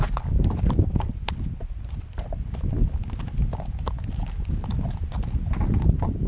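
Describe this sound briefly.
A ridden horse's hooves clopping steadily on a stony dirt track, heard from the saddle, over a constant low rumble.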